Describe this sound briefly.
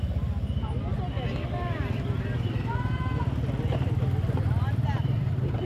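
Motorcycle engine idling close by, a steady low rumble, with the voices of people in the street over it.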